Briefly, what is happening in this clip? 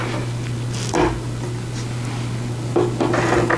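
Particleboard furniture panels being handled and fitted.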